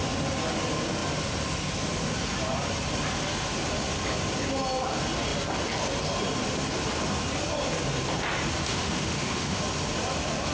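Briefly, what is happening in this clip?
A liquid sample is drawn from a process sample point into a plastic beaker: a steady hiss of running liquid, with about half a dozen sharp knocks of plastic containers and fittings being handled.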